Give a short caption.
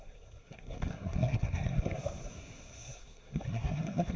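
Scuba diver breathing through a regulator underwater.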